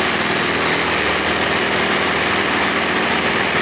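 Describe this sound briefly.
Electric embroidery machine running steadily as it stitches machine embroidery into fabric, a constant mechanical hum.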